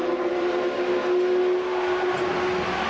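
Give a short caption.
Ice arena goal horn sounding one long steady chord of several tones over crowd cheering after a goal.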